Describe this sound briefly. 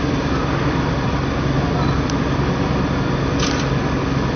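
Steady low background hum with a few faint clicks.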